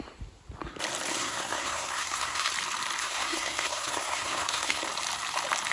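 Water from a pipe spring running out of the pipe and splashing into a shallow pool: a steady splashing that starts about half a second in and cuts off suddenly near the end. A couple of soft thumps come before it.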